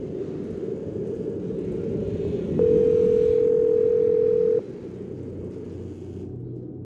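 Telephone ringback tone heard down a phone line: one steady tone about two and a half seconds in, lasting about two seconds, over a steady background hiss and hum.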